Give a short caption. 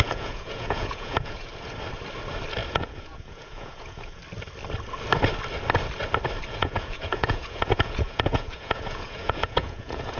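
Wind buffeting the microphone and water moving around a small fishing boat, with scattered sharp knocks and clicks throughout.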